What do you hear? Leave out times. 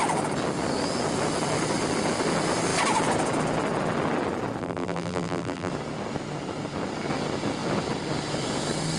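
Ford Sierra RS Cosworth's turbocharged four-cylinder engine running hard at racing speed, heard from inside the stripped cabin along with wind and road noise.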